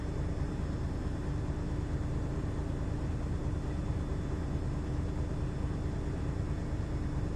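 DAF XF 105's six-cylinder diesel engine idling steadily with the truck at a standstill, with an even hum throughout.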